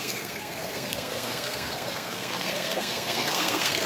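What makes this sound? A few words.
sea water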